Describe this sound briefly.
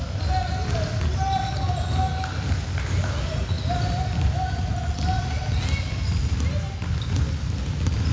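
Sound of a basketball game in a gym: a ball bouncing on a hardwood court and players calling out to each other, over a steady low rumble of the hall.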